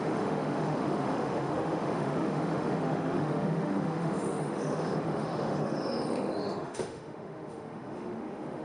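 Steady din of a ship's engine-room machinery. A door gives a few high squeaks as it is opened, then shuts with a single sharp bang about six and a half seconds in. After that the machinery noise is quieter and muffled, heard from inside the engine control room.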